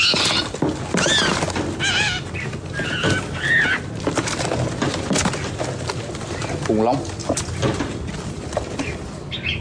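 Bird calls: several short high chirps and whistled notes in the first half, with scattered clicks and knocks, and a short wavering lower call about six and a half seconds in.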